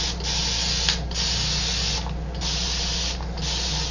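Hand-held spray bottle misting water onto a pressing sheet in a run of about five sprays, each most of a second long with brief breaks between them. It is dampening the applique before it is fused with the iron.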